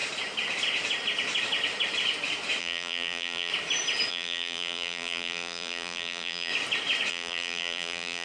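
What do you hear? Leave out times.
Insects trilling in a dense, finely pulsed chorus that runs in long stretches with brief breaks, with a few short, high bird chirps scattered through it.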